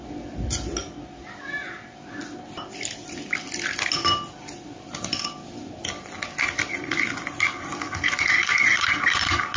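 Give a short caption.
A metal teaspoon clinking and scraping against a small glass bowl as sugar and dry yeast are stirred.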